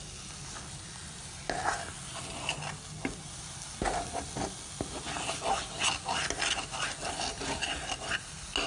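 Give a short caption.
Steel spoon stirring and scraping a thick almond burfi mixture in a pan on the flame.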